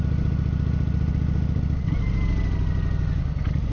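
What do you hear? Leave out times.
Cruiser motorcycle engine heard from the bike as it rides.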